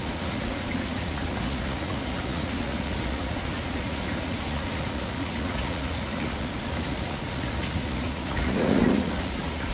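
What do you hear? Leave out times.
Steady rain falling, an even continuous patter.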